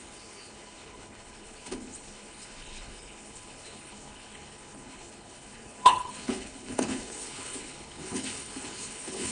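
Meat and oil sizzling in a pressure cooker as pureed tomatoes go in. About five and a half seconds in, a spatula strikes the aluminium pot with a ringing clang, then knocks and scrapes around it while the mixture is stirred and sizzles louder.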